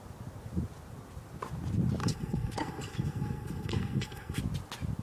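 Tennis play on a hard court: irregular sharp clicks and knocks of shoes and ball on the court surface, with low thuds of footsteps close by. The sounds start after about a second and a half and get louder.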